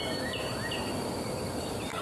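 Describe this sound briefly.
Eastern wild turkey gobbler gobbling.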